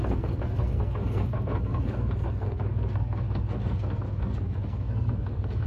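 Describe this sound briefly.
An engine idling steadily.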